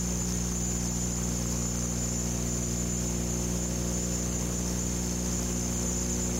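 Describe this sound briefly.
Steady electrical hum with a thin high-pitched whine over faint hiss: the background noise of an old analogue video sound track with no programme on it.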